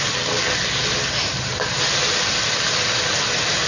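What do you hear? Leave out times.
Stir-frying in an aluminium wok: a spatula scrapes and knocks against the pan while petai beans, tomato and shallots sizzle.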